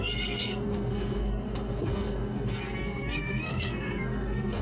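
Kitten meowing: a high, wavering cry that ends within the first second, then a longer one of about a second and a half in the middle. A light knock comes near 2 s and another near the end.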